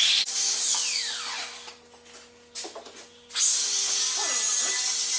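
Electric angle grinder briefly run up, then spinning down with a falling whine, followed by a few knocks against the metal. It is then started again and runs steadily.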